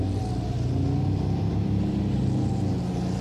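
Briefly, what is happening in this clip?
Heavy tracked armoured vehicles running on their diesel engines, a Challenger 1 tank among them: a loud, steady low engine note.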